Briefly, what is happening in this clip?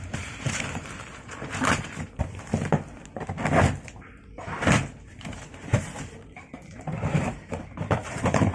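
Plastic courier mailer bag crinkling and rustling as it is handled and torn open by hand, irregular throughout, with a few sharper, louder crackles.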